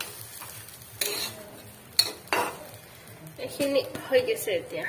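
Metal spoon stirring and scraping a frying mixture of rice, dal, potato and carrot in a steel kadai, over a light sizzle. A few separate scrapes come in the first half, then a quicker, louder run of scraping near the end.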